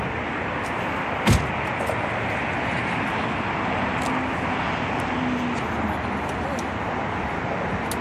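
Steady road and wind noise of a car driving at speed, heard from inside the cabin, with one sharp knock about a second in.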